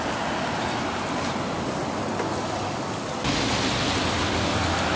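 Steady rushing outdoor noise of wind and the river's water, with no distinct events. About three and a half seconds in it abruptly gets louder, with more low rumble.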